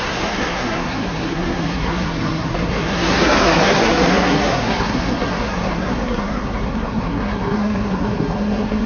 Taitung County, Taiwan - Waves and helicopters
The weather is very hot, Sound of the waves, Waves and helicopters
Zoom H6 XY +NT4